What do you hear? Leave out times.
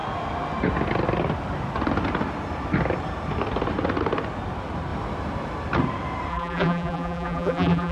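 Fireworks display going off: irregular sharp bangs and pops.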